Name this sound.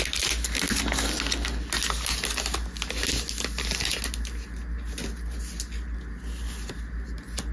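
card pack wrapper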